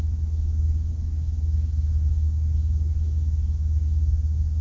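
A steady low rumble, unchanging throughout, with nothing else standing out above it.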